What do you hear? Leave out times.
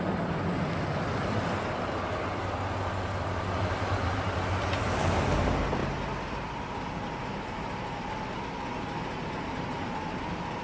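Car engine running with a low, steady drone.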